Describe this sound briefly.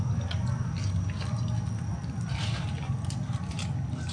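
Scattered soft crunching and crackling of leafy vegetables being handled or eaten, over a low steady hum.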